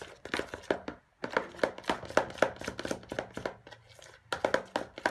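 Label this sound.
spoon stirring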